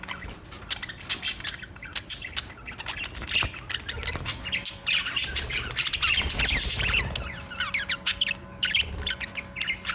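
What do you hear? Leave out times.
A flock of budgerigars chattering and warbling with dense rapid chirps and squawks, rising into louder spells of chatter several times.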